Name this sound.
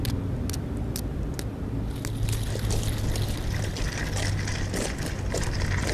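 hammer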